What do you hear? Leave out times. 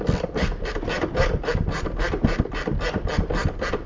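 Hand socket ratchet clicking in a long steady run as a bolt is driven in with short back-and-forth strokes of the handle.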